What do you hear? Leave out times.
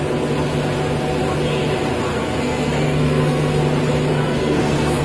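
Passenger train coach rolling slowly out along the platform: a steady rumble of wheels on the rails with a constant low hum.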